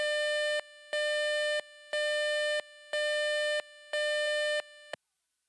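Countdown-leader beeps: five identical tones, each about two-thirds of a second long, one a second, at a mid pitch with a buzzy edge. A short click follows the last one.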